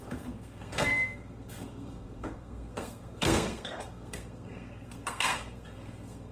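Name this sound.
microwave oven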